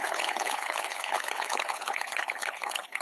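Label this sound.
applause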